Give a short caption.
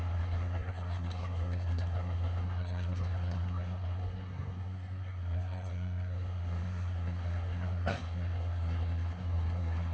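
Komatsu D20P crawler bulldozer's diesel engine running steadily with a deep drone as the machine pushes rocky soil, its loudness dipping briefly now and then.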